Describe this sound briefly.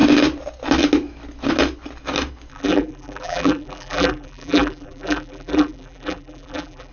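Humidifier-grown freezer frost being bitten and chewed close to the microphone.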